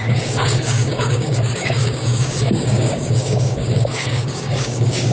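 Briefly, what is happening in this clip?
Cloth wiping a countertop: soft, irregular rubbing strokes with a few faint clicks, over a steady low hum.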